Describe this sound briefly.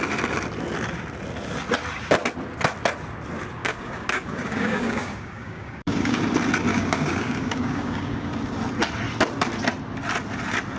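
Skateboard on pavement: wheels rolling with repeated sharp clacks of the wooden deck against the ground.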